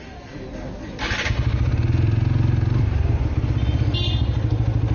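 Motorcycle engine starting about a second in, then idling with a loud, low, rapidly pulsing exhaust beat.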